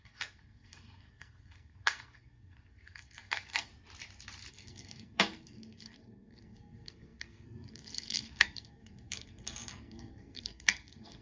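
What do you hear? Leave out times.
Toy packaging being opened by hand: a plastic surprise ball and its small foil or cellophane wrappers.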